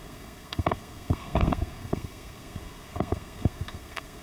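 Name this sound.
fishing reel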